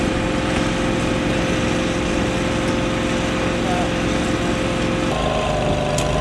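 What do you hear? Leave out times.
A small engine running steadily.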